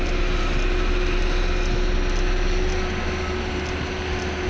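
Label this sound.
engine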